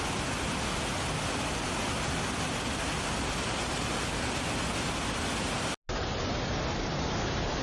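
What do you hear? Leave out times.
Waterfall in flood, swollen with muddy rainwater, pouring down heavily: a steady, unbroken rush of falling water.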